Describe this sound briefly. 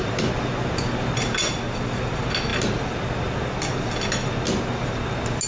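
Steel clutch plates and friction discs from a 5L40E transmission's low-reverse clutch pack clinking against each other and the metal clutch drum as they are stacked back in by hand.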